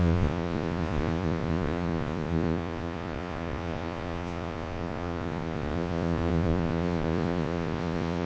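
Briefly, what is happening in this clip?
Wind on the microphone over waves washing against shore rocks: a steady rushing noise.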